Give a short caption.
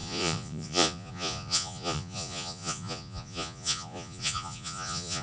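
Fingers mixing rice into rajma curry on a steel plate: wet squishing with many short, irregular clicks, along with chewing.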